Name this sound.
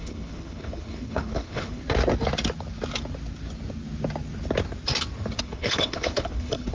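handling noise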